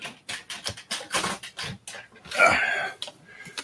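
Plastic water bottles being picked up and handled: a quick, irregular run of crinkles and clicks, with rustling from the reach down beside the chair.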